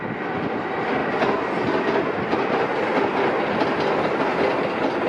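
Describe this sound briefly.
Kintetsu electric limited express train running across a steel girder railway viaduct.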